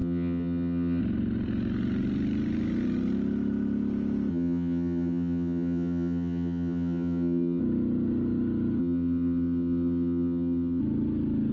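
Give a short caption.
ATV engine running under throttle, its pitch rising and falling as the rider speeds up and eases off.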